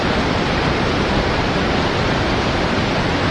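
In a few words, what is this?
river water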